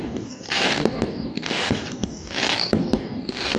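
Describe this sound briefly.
Fireworks display.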